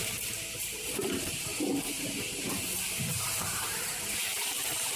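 Egg frying in hot oil in a steel ladle, a steady sizzle that gets louder about four and a half seconds in.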